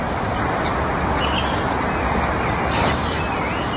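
Steady background hum and hiss, with a few faint bird chirps around the middle.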